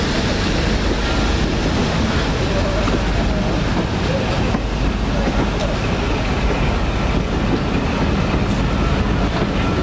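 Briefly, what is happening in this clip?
Passenger coaches of a departing steam-hauled train rolling past at low speed, a steady rumble of wheels on the rails.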